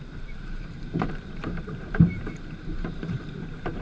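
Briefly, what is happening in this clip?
Sprint kayak being paddled hard, heard from a camera on the bow: water rushing, spray and wind buffet the microphone, and paddle blades strike the water over and over.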